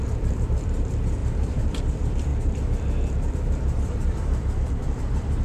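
Motor yacht's engine running as the boat moves slowly through the harbour, a steady low rumble.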